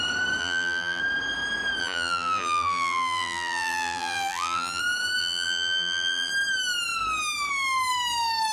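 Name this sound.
ambulance siren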